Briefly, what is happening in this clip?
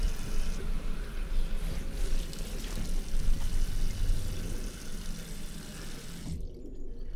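Bathroom sink tap running.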